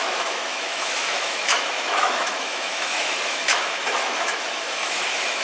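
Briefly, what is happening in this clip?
Pasquato automatic sheet-cutting machine running steadily.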